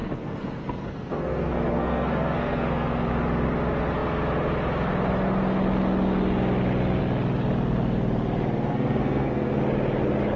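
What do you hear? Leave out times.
Propeller-driven carrier aircraft engines running in a steady drone.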